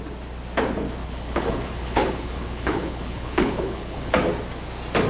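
Footsteps descending a wooden staircase: about seven evenly paced hollow knocks of shoes on wooden treads, with a low steady hum beneath.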